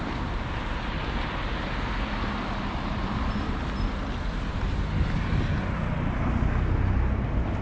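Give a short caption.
Street traffic noise.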